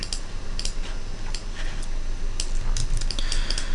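Light, irregular clicks of a computer keyboard and mouse, several a second with short gaps.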